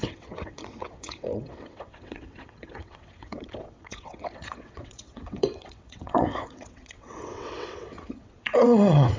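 A man chewing and slurping a mouthful of instant ramen noodles, with many small wet mouth clicks. Near the end comes a loud vocal sound that falls in pitch.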